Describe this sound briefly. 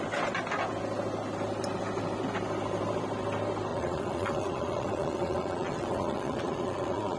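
JCB 3DX backhoe loader's diesel engine running steadily under load as the backhoe digs and swings, with a steady whine over it. Several sharp knocks.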